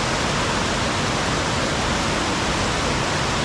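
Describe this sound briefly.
Steady, loud rush of water from a mountain valley stream running high in heavy rain.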